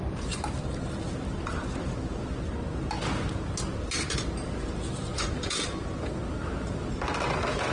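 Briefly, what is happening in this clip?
Dishes and metal serving utensils clinking at a buffet counter: scattered sharp clinks and clatters.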